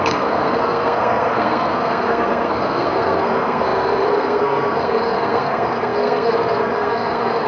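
Night ambience: insects chirping in short, rapidly pulsed trills repeating every half second or so over a steady distant city hum, with one short click near the start.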